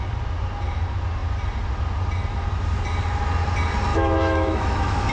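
CSX GE AC44CW diesel locomotive approaching under power, its engine rumble growing louder, with one short horn toot about four seconds in given as a friendly hello salute.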